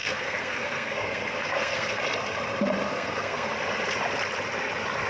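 Water sloshing and splashing as a person wades through knee-deep pond water, over a steady background hum, with one louder thud about three seconds in.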